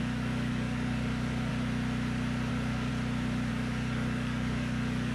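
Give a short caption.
Briggs & Stratton Elite 8000 portable generator's engine running steadily at its governed speed with no load, its output at about 61 Hz. Its steady drone does not change in pitch or level.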